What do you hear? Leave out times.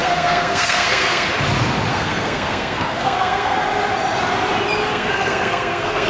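Ice hockey play: skate blades scraping the ice in short bursts.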